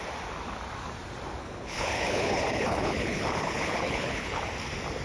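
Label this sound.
surf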